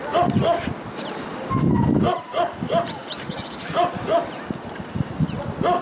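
A dog barking in short, repeated yaps, the loudest about two seconds in.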